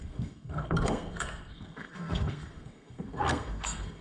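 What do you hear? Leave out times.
Metal slide-bolt latch on a wooden stall door clacking and knocking as it is worked, with several sharp clacks among the low bustle of horses.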